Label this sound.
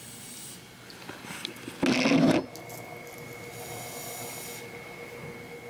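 curtain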